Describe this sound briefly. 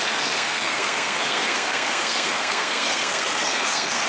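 A small stream running steadily over rocks, with birds chirping high and briefly several times.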